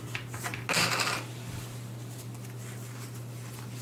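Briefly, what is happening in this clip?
Board game components handled on a table: a few light clicks.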